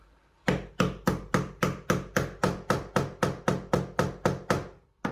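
A screwdriver handle rapidly tapping a rollerblade skate bearing deeper into a 3D-printed plastic spool holder, about seventeen sharp knocks at roughly four a second, each ringing briefly, with one last knock near the end.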